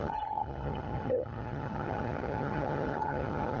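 General hubbub of a busy market: a steady wash of background noise with brief snatches of distant voices.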